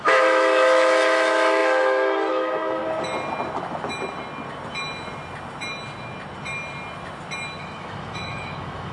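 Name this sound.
train horn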